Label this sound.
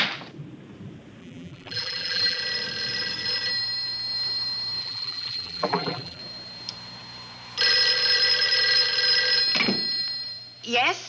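telephone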